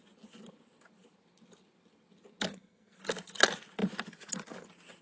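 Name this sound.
plastic parts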